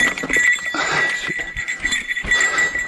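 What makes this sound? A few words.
breathing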